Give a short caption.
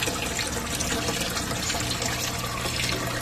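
Water running and trickling steadily, with a faint low hum under it.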